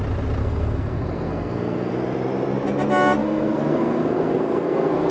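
Truck engine running steadily, its pitch creeping up, with a horn tooting once for about half a second a little after two and a half seconds in. A sharp click and then a low thump come near the end.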